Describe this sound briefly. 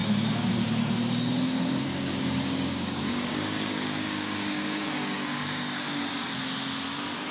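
Light Super Stock pulling tractor's turbocharged engine at full throttle under load during a pull.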